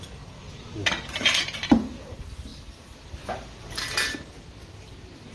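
Short metallic clinks and scrapes of sheet steel being cut with hand shears and handled, in a few brief bursts, the loudest about two seconds in.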